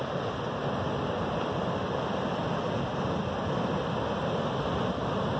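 Ocean surf breaking and washing up a sandy beach, a steady, unbroken noise of waves.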